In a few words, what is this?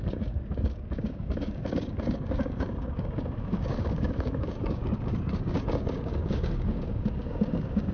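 toboggan sled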